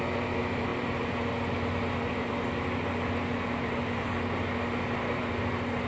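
Steady mechanical hum with an even hiss behind it, unchanging throughout.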